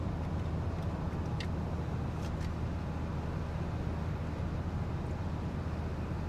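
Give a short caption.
Steady road and engine noise heard inside a car cruising at motorway speed: a constant low drone of tyres and engine.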